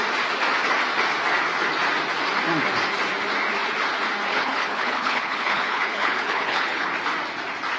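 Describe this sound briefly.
A roomful of people applauding, a dense steady clapping that slowly dies away.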